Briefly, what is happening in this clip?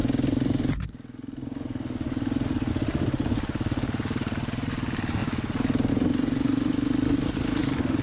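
Husqvarna FE 250 four-stroke single-cylinder enduro engine running under throttle as the bike climbs a rough trail.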